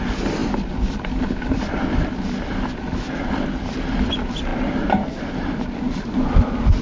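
Mountain bike being ridden along a dirt trail: steady tyre and drivetrain noise with the frame rattling over the ground. There is a sharp click about five seconds in and two low thumps near the end as the bike hits bumps.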